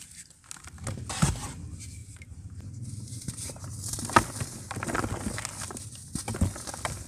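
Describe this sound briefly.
Hands crushing and crumbling a water-dipped block of pure cement: irregular crunches and sharp cracks, with crumbs and powder pattering down into a plastic tub.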